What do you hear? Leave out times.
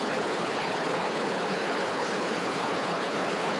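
Steady rush of flowing water, an unbroken loud wash with no breaks.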